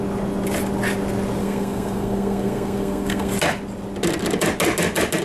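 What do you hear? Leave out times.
Ceramic coffee mug and plate knocking together as a mug cake is flipped out onto the plate. A few separate knocks come first.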